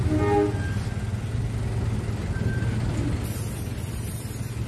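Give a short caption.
Freight train of four-axle fuel tank wagons rolling past close by: a steady low rumble of wheels on rail, with a few brief pitched squeals.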